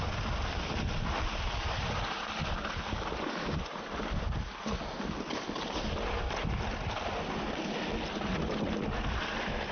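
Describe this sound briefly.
Mountain bike being ridden along a dirt trail: wind buffeting the microphone over a steady rumble of tyres, with scattered sharp clicks and knocks throughout.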